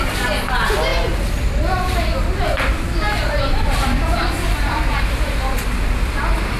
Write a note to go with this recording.
walking in the Street, Very hot weather, Many tourists, Traffic Sound, Sony PCM D50+ Soundman OKM II